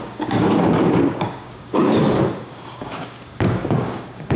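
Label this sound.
engine parts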